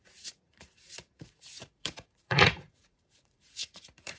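A tarot deck being shuffled by hand: irregular soft slides and flicks of the cards, with one louder thump about two and a half seconds in.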